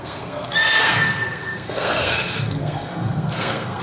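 A metal knock with a short ringing tone about a second in, as the weight stack of a cable machine clanks during a set of single-arm cable tricep pushdowns. Two soft breathy exhales follow.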